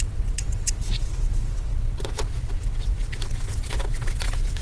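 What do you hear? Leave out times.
Small metal clicks and clinks of a hand screwdriver and small screws as screws are driven into a plastic display frame, scattered all through.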